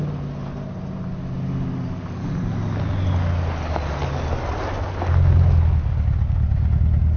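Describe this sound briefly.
A Jeep Wrangler's 6.2-litre GM Gen V LT V8 running at low speed as the Jeep drives up a gravel road and draws close, getting louder, with tyres crunching on the gravel.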